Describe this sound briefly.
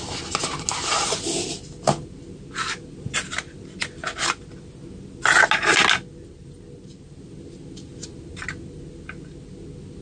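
Handling noises from unboxing a small camera: cardboard box flaps and the packaging tray rubbing and scraping, with scattered clicks and taps as the camera is lifted out and handled.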